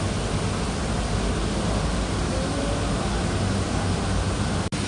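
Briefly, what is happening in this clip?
Steady rushing hiss of falling water from a garden waterfall.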